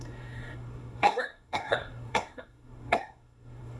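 A woman coughing in a fit: a short intake of breath, then a run of sharp coughs from about a second in. She has choked on something and is coughing to clear her throat.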